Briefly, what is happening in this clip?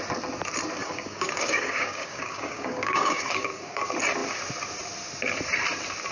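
A steel spoon stirring crab pieces in an earthenware pot, clinking and scraping against the clay and the hard shells in irregular knocks, over a light frying sizzle.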